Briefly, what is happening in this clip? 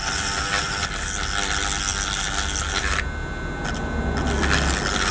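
Small handheld rotary tool (hand router) running steadily, its 0.8 mm drill bit grinding to widen a hole in the plastic base of a disposable turbo lighter.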